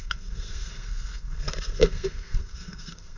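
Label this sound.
scoop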